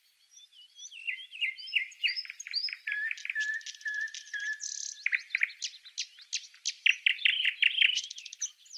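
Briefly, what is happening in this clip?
Blue tits chirping: rapid trilled runs of short, high notes, broken by brief pauses.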